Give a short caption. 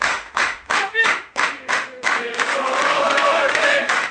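A team of young men singing together loudly while clapping in a steady rhythm.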